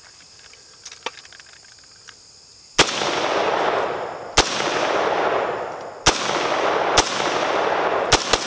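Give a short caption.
AK-pattern rifle firing a full magazine.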